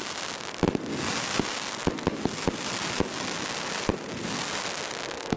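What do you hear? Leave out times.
Classic 'Mutant' fan-shaped firework battery firing a rapid string of shots: sharp launch pops and bursts in the air one after another.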